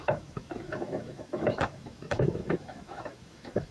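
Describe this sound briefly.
Irregular metallic clicks, knocks and a few scrapes of a socket wrench with an extension being worked in toward a loose engine-mount bolt.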